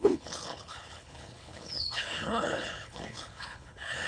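A guttural, zombie-like vocal snarl from the walker, lasting about a second and a half and starting about two seconds in.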